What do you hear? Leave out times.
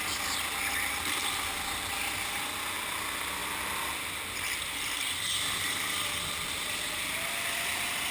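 Go-kart motor running at speed, its pitch slowly rising and falling through the laps, over a steady rushing noise.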